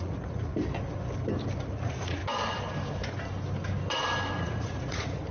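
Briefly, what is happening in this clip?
Irregular metallic clanks and knocks, about six in all, the loudest two ringing briefly.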